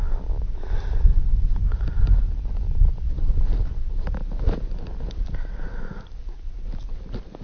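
Wind buffeting the microphone, a deep irregular rumble that eases off in the last few seconds. Scattered small clicks and knocks come from hands handling a caught bass and working a lure free of its mouth.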